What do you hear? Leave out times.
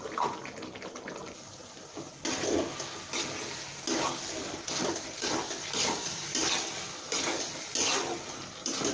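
A metal spatula scraping and knocking against a coated kadai while a spiced mixture fries in oil, with a steady sizzle underneath.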